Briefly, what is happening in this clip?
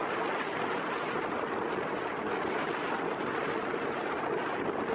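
Loud, steady wind rushing and buffeting across a microphone that is travelling along a road.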